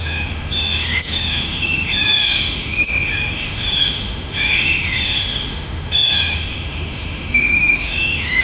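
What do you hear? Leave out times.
Several birds calling and chirping together in a busy, overlapping chorus of short repeated notes, over a faint steady low hum.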